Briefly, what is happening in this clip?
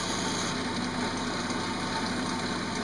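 Wood lathe running steadily while a hollowing gouge cuts the inside of a small green pear-wood bowl: a steady motor hum under the continuous hiss of the cut.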